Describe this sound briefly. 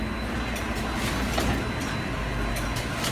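Automatic bread packing machinery running: a steady mechanical noise with frequent clicks from the conveyors and wrapping mechanism.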